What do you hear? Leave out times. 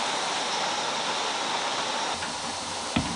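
Split bamboo strips being handled on the ground.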